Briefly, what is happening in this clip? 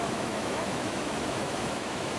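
River water rushing steadily through a concrete channel, a loud, unbroken rush of falling and churning water.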